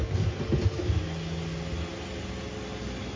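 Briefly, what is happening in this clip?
iRobot Roomba i7+ robot vacuum running on a wooden floor, its motor and brushes humming steadily.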